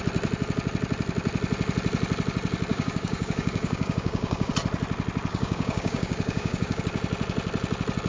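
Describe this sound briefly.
Small petrol engine of a snow vehicle, freshly started after priming, running steadily with a fast, even beat.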